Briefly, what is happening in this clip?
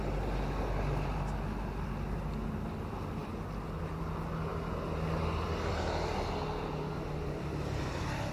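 Seaside road traffic ambience: car engines and passing vehicles as a steady low rumble.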